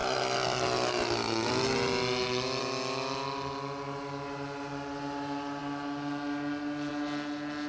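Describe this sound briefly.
Two DLE 30 single-cylinder two-stroke gas engines of a twin-engine RC plane, turning counter-rotating propellers, flying past.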